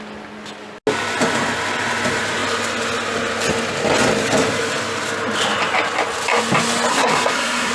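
Fan-forced oven's fan running with a steady hum, then several knocks and clatters from about halfway through as a foil-covered metal baking tray is slid out over the oven rack and set down on the cooktop.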